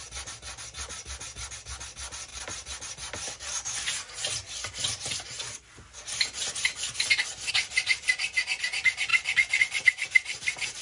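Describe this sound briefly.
Hand sanding the face of a walnut kumiko panel with a sanding block: quick, even back-and-forth rubbing strokes.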